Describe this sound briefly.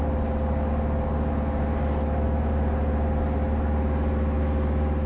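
Boat engine running steadily under way, with the rush of the water.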